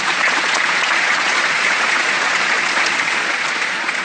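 Large audience applauding. The applause swells at the start, holds steady, then dies away near the end.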